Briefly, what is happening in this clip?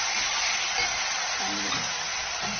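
Vegetable mixture sizzling in a stainless steel kadai while a metal spatula stirs and mashes boiled potato into it.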